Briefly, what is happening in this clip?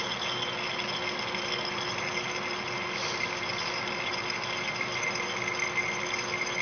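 Sodium hydroxide solution running in a thin stream from an open burette into an Erlenmeyer flask of vinegar: a faint, steady trickle of titrant run in quickly to bring the titration near its endpoint. Under it is a steady room hum with a few faint ticks.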